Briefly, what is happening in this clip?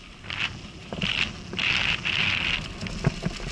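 Downhill mountain bike ridden fast down a dry dirt trail: tyres scrubbing and crunching over dirt and gravel, with constant clattering and rattling over bumps and bursts of louder hiss in places.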